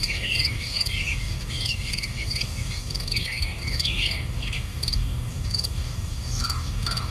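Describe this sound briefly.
Nature ambience of insects chirping in a fast, even pulse, with many short high bird-like calls over it and a low steady rumble beneath.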